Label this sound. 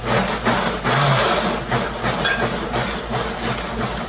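blender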